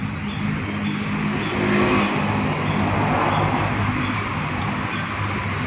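Steady low motor-vehicle engine hum, louder from about two seconds in, with faint high chirps repeating about twice a second.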